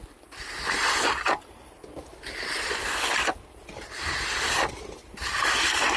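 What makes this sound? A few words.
shovel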